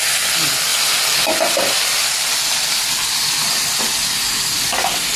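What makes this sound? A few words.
frying food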